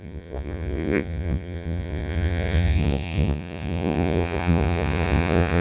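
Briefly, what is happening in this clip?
Waterfall spray pouring down close to the microphone in a steady, hissing rush.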